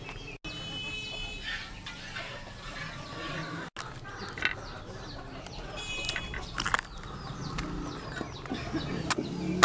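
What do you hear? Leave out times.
Cleaver cutting banana blossom on a wooden chopping board.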